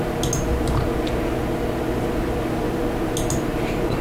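A few quiet computer mouse clicks, some in quick pairs, over a faint steady hum.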